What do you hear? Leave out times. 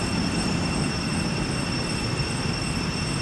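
Steady low outdoor rumble with a constant thin high-pitched whine over it.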